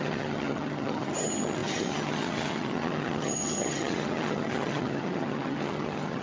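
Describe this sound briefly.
Double-stack intermodal well cars rolling past close by: a steady, loud rumble and clatter of steel wheels on the rails.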